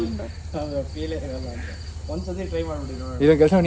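Crickets chirping in a steady, fast, even pulse, under people's voices.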